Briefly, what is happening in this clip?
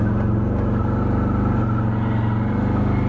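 Can-Am Outlander 1000 XT-P ATV's V-twin engine running while riding a dirt trail.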